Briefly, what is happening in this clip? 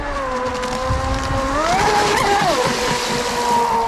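Brushless electric motor of a 40-inch scale RC race boat (TP 4050 1700kv on 4S) whining at speed.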